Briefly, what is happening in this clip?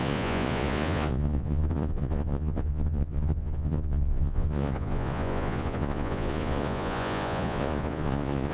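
Loud wind rushing and buffeting over the camera's microphone in skydiving freefall.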